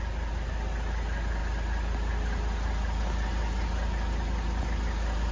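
Mercedes-Benz 300SD's 3.0-litre turbodiesel inline-five idling steadily.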